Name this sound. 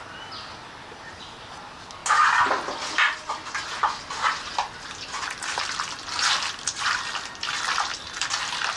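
hand mixing food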